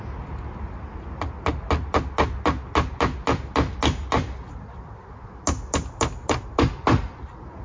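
Hammer driving nails into a wooden door frame: two runs of quick strikes about four a second, a dozen blows, a short pause, then half a dozen more, with one of the last blows the loudest.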